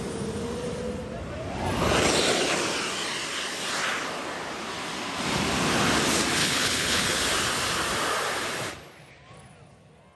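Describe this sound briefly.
Small jet turbine engine on a golf cart running.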